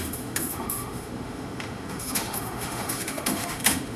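Restaurant meal-ticket vending machine printing and dispensing two tickets into its outlet, with several sharp clicks, the loudest near the end.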